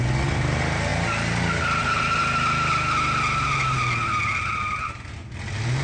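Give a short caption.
1963 Chevy C10 pickup doing a burnout.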